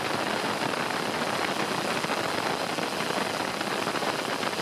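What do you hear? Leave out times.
DJI S1000 octocopter in flight, heard from the camera slung beneath it: a steady, even rushing hiss of rotor wash over the microphone, with a faint high steady whine.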